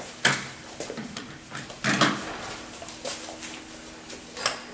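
Small knocks and clatters of toy dishes and play-kitchen parts being handled by a toddler: a few louder knocks, about half a second in, about two seconds in and near the end, with lighter ticks and taps between.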